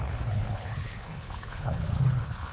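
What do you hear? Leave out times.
Deep grunting calls from an African buffalo herd.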